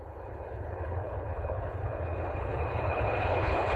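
Fighter jet's engines roaring in a display pass, growing steadily louder as the jet comes nearer, with a thin high whine on top.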